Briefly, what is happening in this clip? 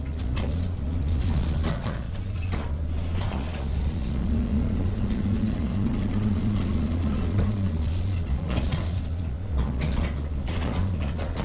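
Doosan DX140W wheeled excavator's diesel engine running steadily while its hydraulic crusher jaws squeeze and roll tangled scrap rebar into a lump, with repeated metal clanks and scraping.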